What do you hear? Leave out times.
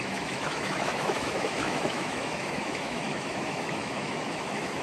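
Shallow stream babbling and rushing over stones, with dogs splashing through the water.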